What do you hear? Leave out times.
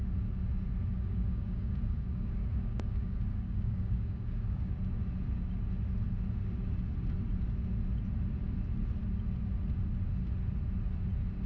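Cabin noise of a Bombardier CRJ-200 regional jet taxiing: a steady low rumble from the rear-mounted turbofans at low taxi power and the cabin air, with a constant hum.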